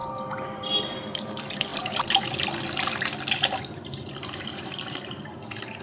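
Water poured from a plastic mug over a person's head, splashing and dripping unevenly.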